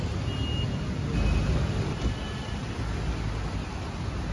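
Steady rushing noise of a flooded, fast-flowing river mixed with road traffic, carrying a heavy low rumble throughout.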